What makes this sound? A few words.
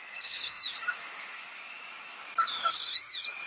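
wood duck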